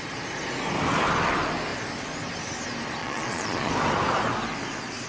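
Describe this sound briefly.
Road traffic: cars passing one after another, each swelling and fading away, four passes in all.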